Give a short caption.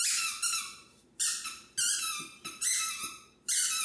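A dog chewing a squeaky toy, setting off a long series of short, high squeaks: a few irregular ones, a brief pause.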